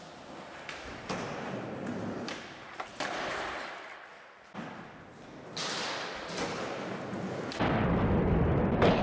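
Skateboard sounds: scattered sharp knocks of a board on the ground, then wheels rolling loud and close for about a second and a half near the end, ending on a sharp knock.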